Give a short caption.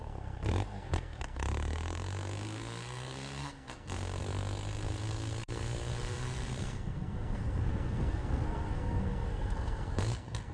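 Motorcycle engine, fitted with a gutted (baffles-removed) muffler, being ridden hard: revving up through the gears, its pitch climbing and dropping back several times.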